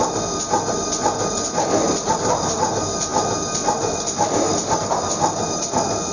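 Cavalleri CT12 paper sheeter running, cutting a paper web into sheets in a fast, regular rhythm with steady mechanical clatter and hiss.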